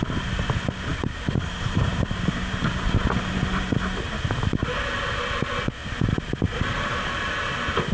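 CNC lathe axis drives whirring as the carriage and turret are jogged along the bed, the whine starting and stopping in short spells over a low machine hum. Frequent sharp clicks and knocks sound throughout.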